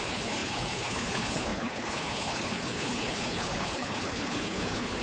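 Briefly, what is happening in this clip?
Go-kart engines running steadily, heard from aboard a moving kart, with a loud even rushing noise.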